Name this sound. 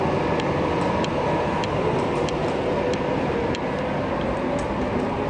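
train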